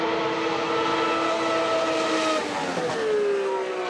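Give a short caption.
1989 Ferrari 640 Formula 1 car's 3.5-litre V12 at high revs, a steady high-pitched howl as it approaches.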